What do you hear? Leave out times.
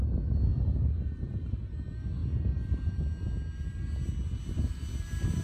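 Bixler 2 RC plane's electric motor and pusher propeller whining as it makes a low flyby.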